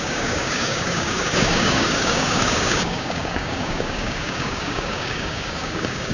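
Steady outdoor rushing noise with no distinct events. The high hiss drops off suddenly about three seconds in, and a quieter steady rush continues.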